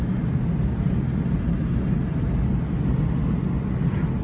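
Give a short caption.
Steady low rumble of a car travelling along a road, engine and tyre noise heard from inside the cabin.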